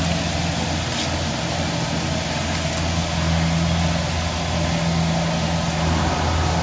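Farm machine's diesel engine running at a steady speed, a constant low hum, a little louder in the second half.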